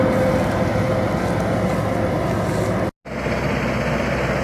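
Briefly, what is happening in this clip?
New Holland TD5.110 tractor's diesel engine running steadily under load while pulling a mouldboard plough through the soil.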